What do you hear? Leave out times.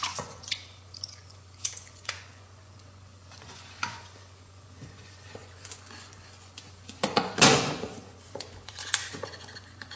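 Water splashing and dripping in a stainless steel bowl as ice blocks holding phones are moved and pressed in the water.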